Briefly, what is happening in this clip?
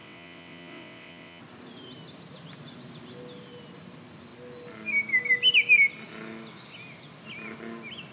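Baltimore oriole singing.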